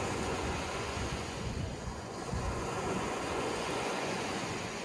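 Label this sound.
ocean waves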